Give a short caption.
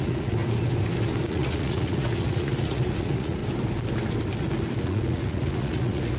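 Oil sizzling and crackling in a wide pan as cubes of rice-flour cake and egg deep-fry, turned with a metal spatula, over a steady low rumble.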